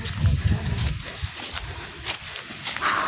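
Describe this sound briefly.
Footsteps through grass and leaf litter.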